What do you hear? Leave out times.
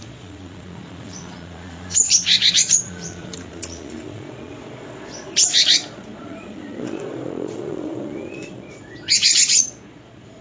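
Cinereous tit (gelatik batu) singing.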